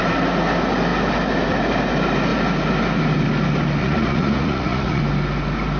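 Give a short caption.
Steam express passing at speed: LNER Peppercorn A1 Pacific 60163 Tornado and its long train of coaches rush through at about 75 mph.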